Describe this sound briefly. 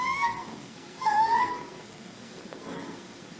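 Fox kit giving about six short, high whining squeaks while its belly is tickled, some calls falling or dipping and rising in pitch.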